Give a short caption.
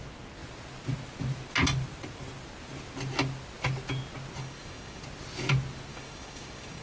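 Scattered light clicks and metal clinks, about a dozen at irregular intervals.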